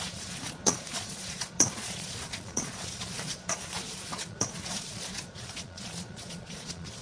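Hands kneading and squeezing raw ground-meat mixture in a stainless steel bowl: faint wet squishing, with sharp ticks about once a second for the first five seconds.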